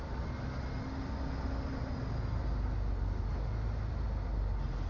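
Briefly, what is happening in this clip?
International DT466E inline-six diesel of a 2004 Blue Bird 3800 school bus running under way, heard from the driver's seat together with road and cab noise.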